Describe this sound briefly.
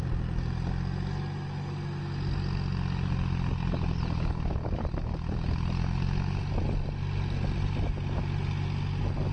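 John Deere 5050D tractor's three-cylinder diesel engine running steadily under load while it pulls a rotavator through a flooded paddy field.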